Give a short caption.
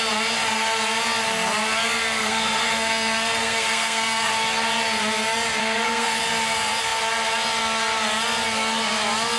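Two-stroke chainsaws cutting limbs off a log: after a quieter start.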